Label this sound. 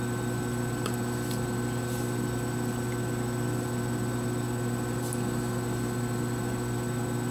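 electrical hum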